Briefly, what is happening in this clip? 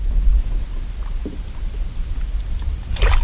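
Redfish splashing and thrashing at the water's surface beside the boat as it is grabbed by hand.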